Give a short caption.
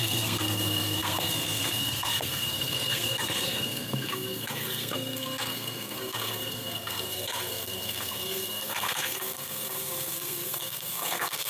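Cubes of corned beef sizzling in oil in a frying pan on a portable gas stove, with sharp clicks and scrapes of a utensil against the pan as they are stirred.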